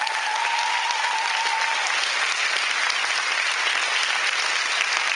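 A large audience clapping and cheering. Over the clapping, one long, high, held note rises from the crowd and dies out about two seconds in.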